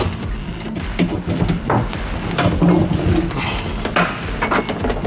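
Caps being popped out by hand inside a vehicle canopy's storage compartment: a scattered series of sharp clicks and light knocks.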